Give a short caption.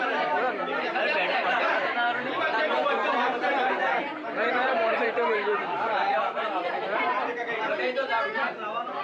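Several men talking over one another: steady overlapping chatter.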